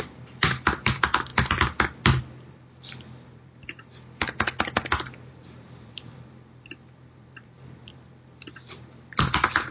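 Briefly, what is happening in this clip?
Typing on a computer keyboard.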